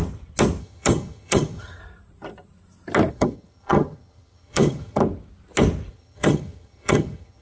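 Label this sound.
wood striking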